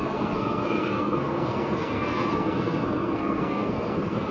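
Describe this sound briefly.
Propane torch on a hose burning steadily with an even, jet-like rush as its flame chars the face of a sheet of plywood.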